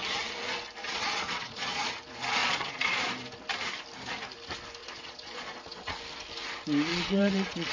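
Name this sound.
shovel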